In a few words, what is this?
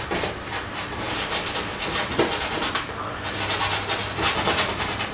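paintbrush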